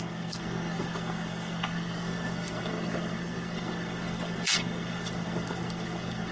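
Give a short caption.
Small hard parts clicking and tapping now and then as they are handled and set into a plastic toolbox drawer insert, with a few sharper clicks, over a steady low hum.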